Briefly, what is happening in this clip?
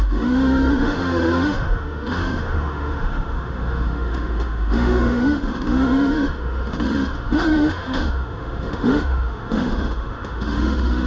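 Dirt bike engine revving up and down under load.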